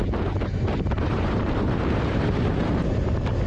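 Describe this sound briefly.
A vehicle's engine running at a steady drone while travelling, under loud wind buffeting on the microphone.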